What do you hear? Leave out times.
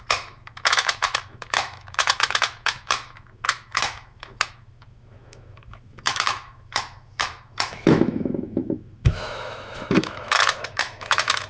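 A Rubik's Clock puzzle being turned quickly in the hands.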